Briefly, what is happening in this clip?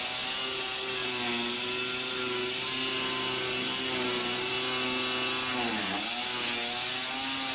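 Handheld electric power cutter running and cutting through a fibre cement (GRC) board. It starts abruptly and runs steadily, its pitch wavering as the blade bites into the board.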